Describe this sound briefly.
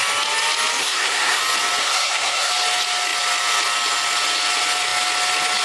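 Diesel railcar sound sped up eightfold into a high whirring whine.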